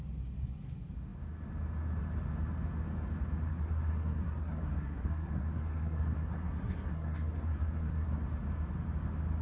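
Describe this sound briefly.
Steady cabin noise inside an Airbus A320 airliner in flight.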